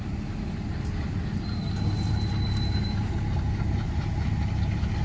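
Diesel engine of heavy machinery running steadily with a low, pulsing rumble, and a faint high tone for about a second and a half in the middle.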